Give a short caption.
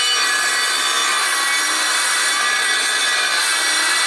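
A few light knocks.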